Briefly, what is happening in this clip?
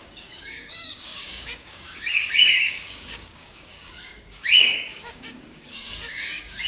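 Caged cockatiels and finches calling: a string of short chirps and squawks, one after another.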